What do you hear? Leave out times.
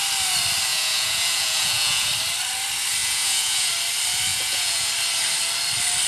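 Grinder saw (an angle grinder fitted with a small chainsaw bar) running steadily while cutting into a dead coconut tree trunk; its motor whine sags and recovers in pitch again and again as the chain bites into the wood.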